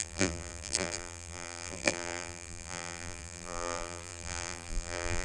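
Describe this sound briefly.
Bird Aeris mountain bike riding down a dirt trail: tyres running over the ground.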